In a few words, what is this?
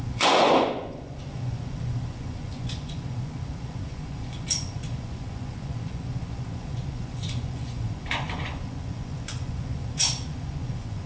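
pistol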